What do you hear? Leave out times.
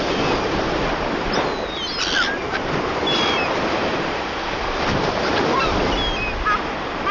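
Sea waves washing on the shore in a steady rush.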